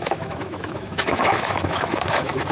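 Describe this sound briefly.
Paper rustling and crinkling as white paper is folded and pressed around a cardboard box, with many scattered sharp clicks.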